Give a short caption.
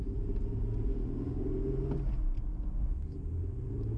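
Acura TL's J-series V6 heard from inside the cabin, accelerating up through the gears over a steady low road rumble.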